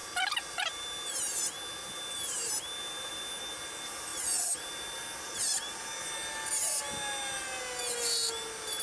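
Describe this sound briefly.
Corded handheld rotary tool with a cutoff wheel, cutting metal.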